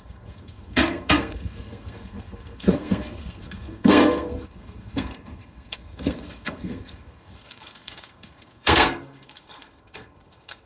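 Small steel wood stove's door and damper being handled: a series of separate metal clanks and knocks, the loudest about three and a half seconds in and another strong one about eight and a half seconds in.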